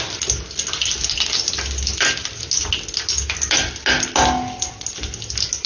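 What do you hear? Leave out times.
Cashew nuts frying in hot ghee in a metal kadai, a crackling sizzle with many small sharp pops, mixed with the clicks and scrapes of a metal slotted spoon stirring them against the pan.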